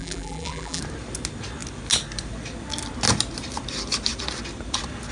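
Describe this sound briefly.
A small blade cutting and snipping at the seal of a cardboard earbuds box, heard as scattered sharp clicks with light handling rustle.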